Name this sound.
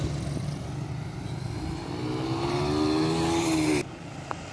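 dump truck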